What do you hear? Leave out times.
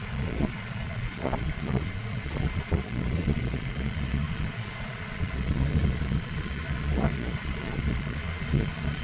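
Flatbed tow truck running with a low engine rumble while a car is loaded onto its tilted bed, broken by irregular metallic clanks and rattles from the bed and winch gear.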